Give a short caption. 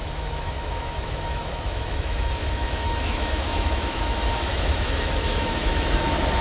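Emirates Airbus A380's four jet engines at take-off thrust during its take-off roll.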